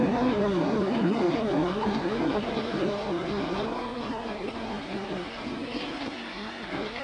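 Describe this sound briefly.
Steady rain, with two long rolls of thunder.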